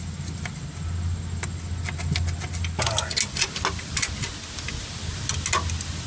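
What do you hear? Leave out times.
Scattered metal clinks and scrapes of a screwdriver and pickup magnet working among the gears of a Ford 8.8 rear differential, fishing out an axle C-clip. A low steady hum runs underneath.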